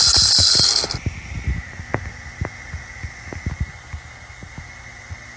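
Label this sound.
percussion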